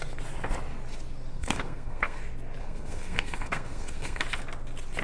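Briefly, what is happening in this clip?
Pages of a glossy magazine being turned and handled: paper rustling with irregular crisp crackles and flicks, over a faint low hum.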